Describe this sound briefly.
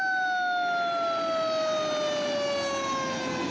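Fire truck's Federal Q2B mechanical siren, wound up again and again so that its wail climbs in quick steps.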